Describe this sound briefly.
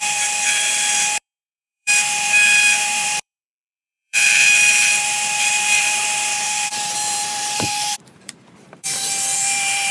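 Dremel rotary tool running with a steady high whine while its engraving bit grinds into a clear disc. The grinding swells and fades as the bit is worked along the pattern. The sound cuts out abruptly a few times.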